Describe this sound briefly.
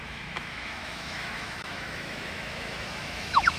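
Steady hum of road traffic.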